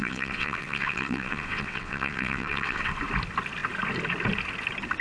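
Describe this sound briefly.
Racing canoe under way: water splashing and rushing along the hull, with the irregular swishes and splashes of paddle blades pulling through the water.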